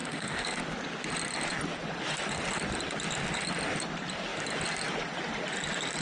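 Fishing reel clicking in uneven spurts as a big smallmouth bass hooked on the line is fought, over the rush of fast-flowing creek water.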